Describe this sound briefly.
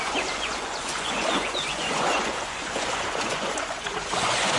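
Sea waves breaking and washing up a beach.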